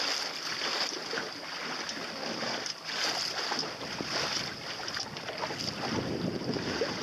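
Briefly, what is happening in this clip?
Wind buffeting the microphone over the rush and slap of water against a small boat's hull as it moves through light chop.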